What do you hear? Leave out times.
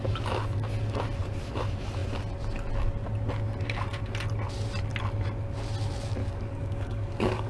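Tortilla chips being bitten and chewed close to the microphone: faint, irregular crisp crunches scattered throughout, over a steady low hum.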